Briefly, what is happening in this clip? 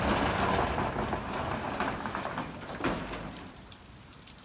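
Corrugated steel roll-up door of a storage unit being rolled open.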